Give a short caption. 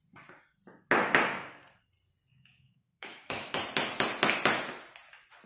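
Hammer striking a chisel to chip up old ceramic floor tiles, sharp ringing blows.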